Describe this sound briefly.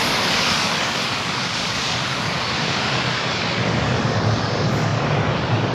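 Aircraft landing on the airstrip.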